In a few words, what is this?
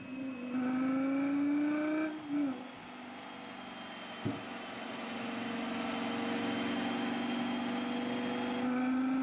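car engine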